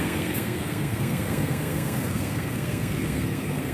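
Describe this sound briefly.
Highway traffic.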